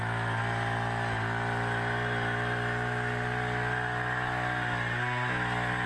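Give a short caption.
Petrol-powered ice auger engine idling.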